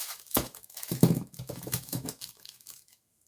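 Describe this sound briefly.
Cellophane wrap crinkling and tearing as it is handled on plastic pill-organizer boxes.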